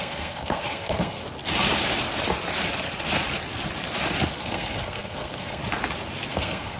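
Gift packaging being handled and unwrapped: paper and plastic rustling and crinkling, with a few sharp clicks and knocks in the first few seconds.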